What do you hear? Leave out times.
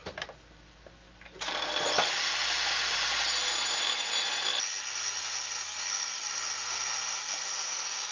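Table saw running and its blade cutting through wooden boards, several long cuts in a row with short lulls between them.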